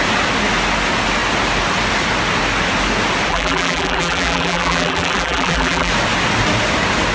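Heavy rain falling steadily: an even hiss.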